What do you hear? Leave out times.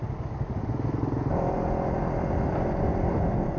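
Motorcycle engine idling with a low, even pulsing.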